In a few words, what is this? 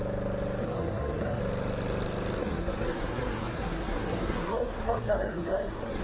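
motorcycle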